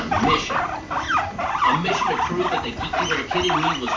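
Guinea pigs calling in a rapid string of short squeaks and chirps, some lower and some higher, as a male courts and chases a female to mate.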